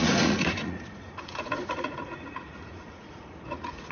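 A table knife cutting through a soft bun filled with omelette on a plate: a louder rustle in the first second, then light scrapes and small clicks as the knife saws through.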